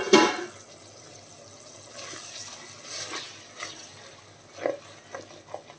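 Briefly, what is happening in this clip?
Cooking utensil knocking and scraping in a pan.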